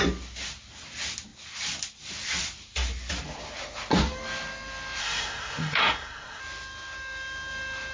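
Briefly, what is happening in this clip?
A hand brush sweeping loose dog hair off a laminate grooming table in a run of short, uneven strokes, with bumps and knocks of things set down on the table.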